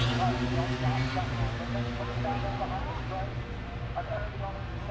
Silverstone Circuit, Towcester, UK - british motorcycle grand prix ... 2021
moto grand prix free practice two ... maggotts ... dpa 4060s to MixPre3 ...
27 August 2021, ~14:00